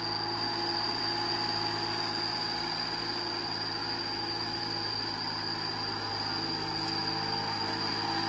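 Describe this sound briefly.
Small tractor engine running steadily at constant speed while the tractor drags a leveling board through a flooded rice paddy on steel cage wheels.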